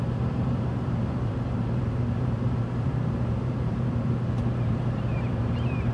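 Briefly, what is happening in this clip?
A steady low mechanical hum.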